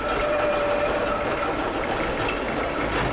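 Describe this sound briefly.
Classic Bergbahn Lauterbrunnen–Mürren electric railcar running on the metre-gauge track.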